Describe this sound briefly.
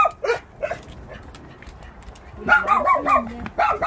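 Several dogs barking in quick runs of short, high barks.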